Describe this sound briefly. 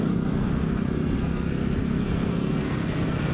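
Sport motorcycle running steadily at road speed, heard from the rider's seat with heavy wind noise on the microphone.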